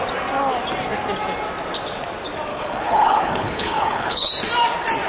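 Basketball game action on a hardwood court: a ball bouncing and sneakers squeaking in short chirps, over a steady arena crowd hum.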